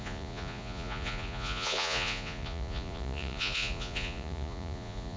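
Ice and a strainer clinking in a metal cocktail shaker tin as the shaken drink is strained into a glass, with one louder rattle about one and a half seconds in and a few lighter clinks about three and a half seconds in.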